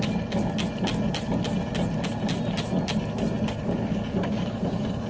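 Lapidary flat lap wheel running wet, its motor humming steadily, with a regular ticking about three times a second that thins out in the second half.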